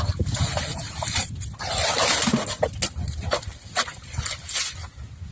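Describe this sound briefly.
A young elephant shifting and kneeling in a mud wallow: irregular scuffs and thuds of earth against its body, mixed with short animal noises.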